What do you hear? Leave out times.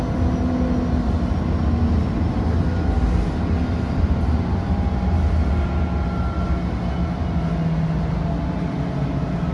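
Inside a Bombardier Flexity light-rail car running at speed: a steady rumble of wheels on rail, with faint electric whines that shift in pitch.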